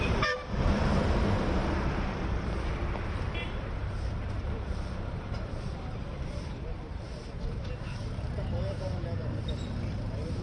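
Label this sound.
vehicle horn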